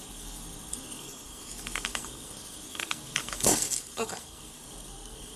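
Wax chunk loaf cracking under a crinkle-cut blade pressed down through it: a few faint clicks, then a louder sharp crack about three and a half seconds in and a smaller one just after.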